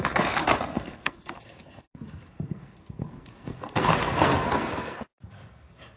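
Horse hoofbeats on arena footing, with thuds and a noisy clatter as a horse crashes into a show jump. The sound cuts off abruptly twice as the footage switches between horses.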